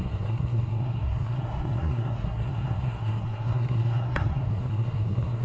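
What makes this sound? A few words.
rumble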